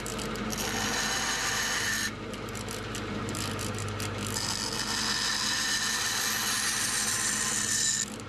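Bandsaw running with a steady motor hum while its blade cuts short, straight relief cuts into a thick wooden board. The cutting noise stops and starts, easing off about two seconds in and again near the end.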